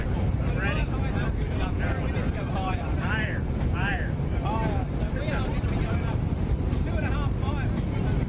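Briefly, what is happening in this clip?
Steady loud drone of a small jump plane's engine and propeller heard inside the cabin in flight, with indistinct voices talking underneath it.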